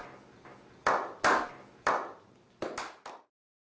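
Seven sharp hand claps, each with a ringing echo, spaced unevenly and coming quicker near the end, stopping about three and a half seconds in.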